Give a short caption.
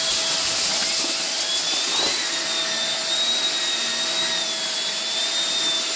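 Miele S5210 canister vacuum cleaner switched on.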